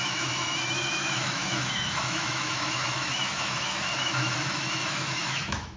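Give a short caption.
Ridgid Octane cordless drill boring a 4-inch hole saw through a wooden board, its motor whining steadily under heavy load.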